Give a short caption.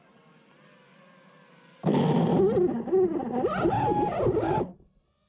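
FPV quadcopter's electric motors and propellers whirring while the drone is stuck in a bush after a crash.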